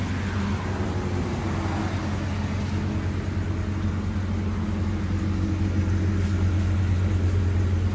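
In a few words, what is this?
car engine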